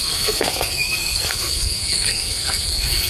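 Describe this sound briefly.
Steady high-pitched drone of insects in the surrounding vegetation, with a few faint clicks.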